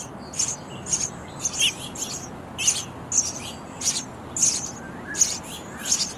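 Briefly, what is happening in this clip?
House sparrow nestlings begging from inside a wooden nest box: a steady run of short, high, shrill chirps.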